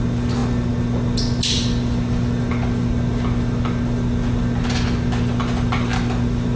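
Clear plastic packaging crinkling and clicking as it is handled and opened: scattered short crackles, the sharpest about one and a half seconds in and a cluster near the end, over a low steady hum.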